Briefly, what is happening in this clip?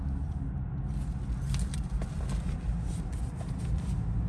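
Rustling and scattered light clicks and taps in a car cabin over a steady low rumble. In the last moment a much stronger deep rumble comes in as the Subaru Levorg's engine starts.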